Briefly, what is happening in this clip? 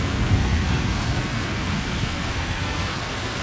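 Heavy rain falling steadily in a thunderstorm, a dense even hiss.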